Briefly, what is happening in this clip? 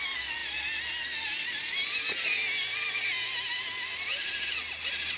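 Radio-controlled crawler truck's electric motor and gearbox whining as it drives through shallow muddy water.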